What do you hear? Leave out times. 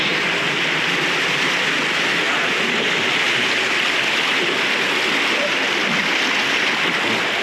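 Water rushing down a fibreglass body water slide, heard from the rider sitting in the flow.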